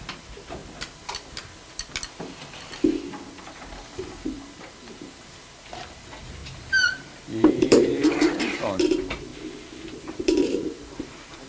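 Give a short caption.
Indistinct voices in a room, too faint or far from the microphone to make out.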